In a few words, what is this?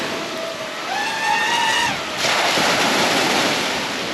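waves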